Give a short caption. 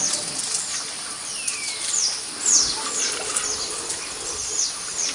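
Tropical forest clearing ambience.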